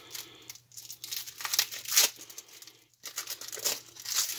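Plastic shrink-wrap being torn open and peeled off a deck of game cards: irregular crinkling and crackling in short spurts.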